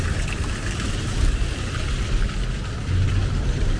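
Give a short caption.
Road traffic on a rain-wet city street: a steady low engine rumble with tyre hiss.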